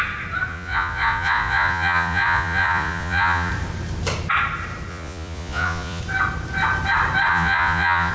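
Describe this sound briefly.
Human imitation of an excited wild turkey hen on a mouth-blown turkey call, hands cupped at the mouth.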